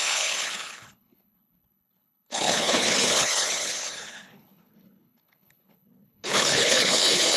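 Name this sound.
chainsaw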